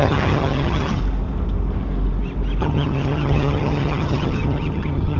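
Boat engine running with a steady low drone, with wind on the microphone.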